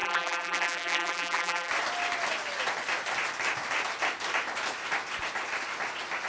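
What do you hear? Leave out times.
Audience applauding.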